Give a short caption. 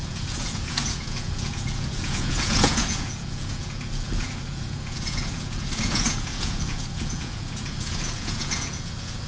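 Inside a Volvo 7000 city bus on the move: its Volvo D7C250 diesel engine running with a steady low hum, along with road noise and the rattle of the bus's fittings. Sharp knocks come now and then.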